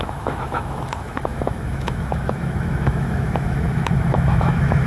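Pair of DRS Class 37 diesel locomotives with English Electric V12 engines approaching from a distance: a low engine rumble growing steadily louder, with scattered sharp clicks over it.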